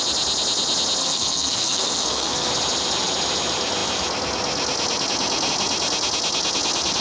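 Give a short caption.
A chorus of cicadas buzzing high and fast from the trees.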